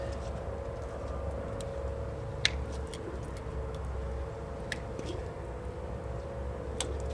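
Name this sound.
hand tools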